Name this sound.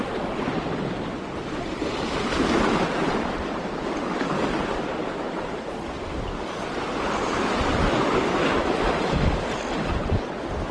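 surf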